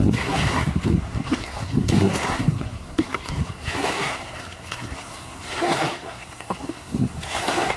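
Muddy water being scooped with a plastic bucket and poured out of a shallow pool, a splashing pour about every two seconds, over low wind rumble on the microphone.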